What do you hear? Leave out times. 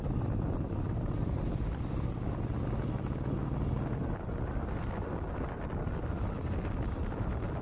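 Royal Enfield Bullet's single-cylinder engine running steadily while riding at road speed.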